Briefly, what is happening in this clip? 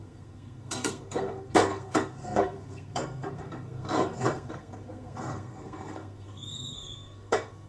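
Metal clanks and knocks of an aluminium kadai being gripped with metal tongs and tilted on a gas stove's burner grate.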